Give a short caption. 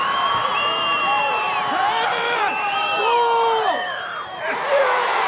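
Football crowd cheering and yelling, many voices overlapping.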